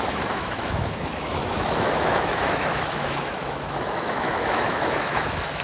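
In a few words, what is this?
river water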